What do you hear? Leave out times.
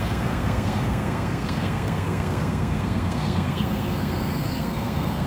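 Radio-controlled model warplane's engine droning steadily as it flies overhead, with a few faint short bird chirps.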